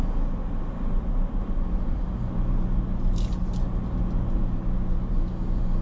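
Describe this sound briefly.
A vehicle driving on city roads: a steady low engine drone and road rumble.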